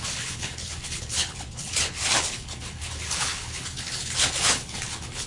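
Foil trading-card pack being torn open by hand, its wrapper crinkling in a series of short rustles and tears, over a steady low hum.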